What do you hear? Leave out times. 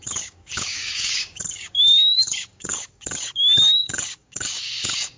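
Oriental magpie-robins calling, male and female in breeding condition.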